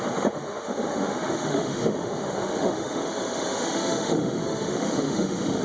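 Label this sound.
thunderstorm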